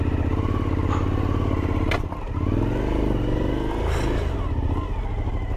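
Motorcycle engine running as the bike rides slowly along a dirt track. The engine note dips briefly and picks up again a little before halfway, close after a single sharp click.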